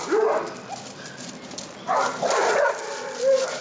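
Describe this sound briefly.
Dogs play-fighting, barking and yipping in repeated short bursts at irregular intervals.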